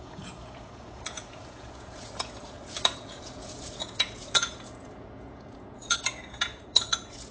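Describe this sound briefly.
Low, steady noise of water boiling in a pan.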